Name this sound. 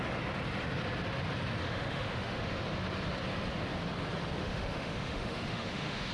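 jet airliner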